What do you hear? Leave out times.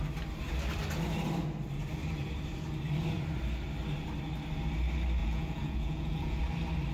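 Chevrolet Monte Carlo's 383 small-block V8 running steadily and loudly.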